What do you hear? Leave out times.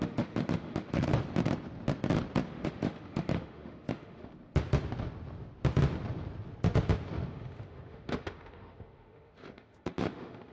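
Fireworks display.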